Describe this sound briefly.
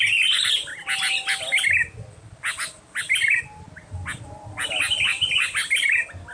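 Sooty-headed bulbul calls: clusters of harsh chattering phrases with short, sharp clicky notes between them, repeated throughout.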